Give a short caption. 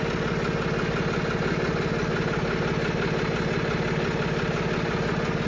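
John Deere 5310 tractor's diesel engine running steadily, heard from the operator's seat, with an even, rapid pulse and no change in speed.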